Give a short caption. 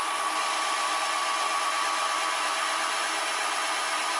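Benchtop milling machine running steadily, a 1.5 mm end mill cutting a slot in a brass block, with an even, unbroken whine.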